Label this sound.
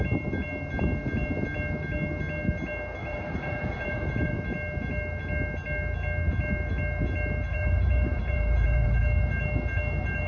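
freight train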